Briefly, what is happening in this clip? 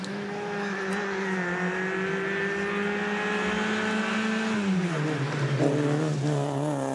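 Rally car engines revving hard and changing gear as the cars pass one after another, the pitch climbing, dropping back and climbing again several times.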